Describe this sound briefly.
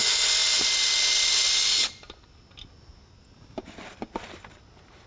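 Cordless Makita drill/driver backing out the Phillips screws that hold a beacon's polycarbonate dome.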